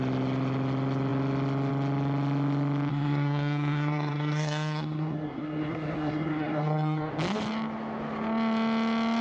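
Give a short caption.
Nissan 370Z's 3.7-litre V6 exhaust under hard acceleration in a tunnel, the engine note climbing steadily in pitch through each gear.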